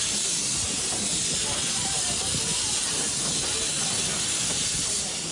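Steady hiss of steam from a small ride-on garden-railway steam locomotive, heard from just behind its cab, with faint low knocks underneath; the hiss eases near the end.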